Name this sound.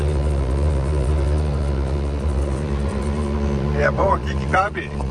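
truck engine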